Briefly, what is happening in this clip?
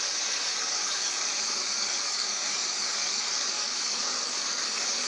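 Motor-driven grain mill running steadily under load, with processed grain streaming from its outlet into a plastic bucket.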